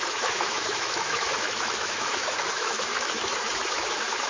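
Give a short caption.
Shallow creek running over and between rocks: a steady babble of water through a small riffle.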